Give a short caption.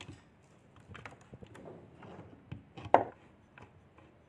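Motorcycle gearbox in an open crankcase being worked by hand: metal clicks and clunks as the shift fork moves the gears in and out of engagement.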